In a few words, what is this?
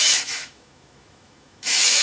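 toy motor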